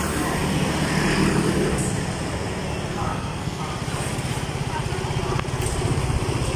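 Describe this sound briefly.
Motor scooters passing close by on a city street over steady traffic noise.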